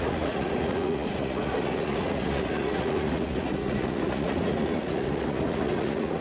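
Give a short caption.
Freight cars of a long mixed manifest train (covered hoppers, boxcars, flatcars and centerbeam flatcars) rolling past at speed.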